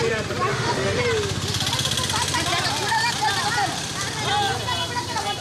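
Women's voices talking over a motor vehicle engine that runs steadily, its sound swelling for a second or so about one and a half seconds in.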